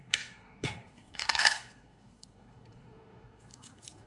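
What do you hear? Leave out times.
Hands handling plastic candy packaging: separate bursts of crinkling, tearing and plastic clicks as a Mentos gum bottle is opened.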